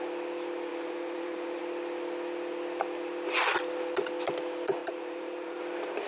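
A handful of computer keyboard keystrokes: a quick run of sharp clicks over about a second, starting about two and a half seconds in, just after a short breathy rush of noise. A faint steady hum sits underneath.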